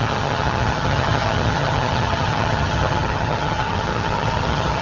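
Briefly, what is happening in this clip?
DR class 41 steam locomotive standing at the coaling crane: a steady hiss and rumble with a faint even tone.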